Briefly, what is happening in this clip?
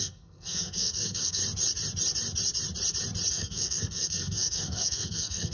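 Thin flexible knife blade ground on a coarse 500-grit whetstone, raising a burr on the edge.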